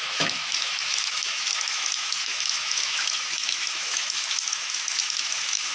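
Steady rain falling, a constant hiss peppered with many small drop ticks, with one short thump about half a second in.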